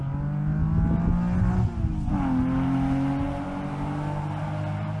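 A historic rally car's engine running hard at speed as it goes past. Its pitch drops sharply about two seconds in, then holds steady.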